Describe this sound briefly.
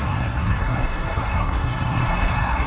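Gleaner S77 combine harvester running steadily, a constant machine whine over engine noise, with low wind rumble on the microphone.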